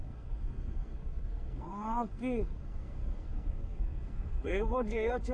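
Steady low rumble of wind and a two-wheeler's motor while riding along a road, with short spells of a voice about one and a half seconds in and again near the end.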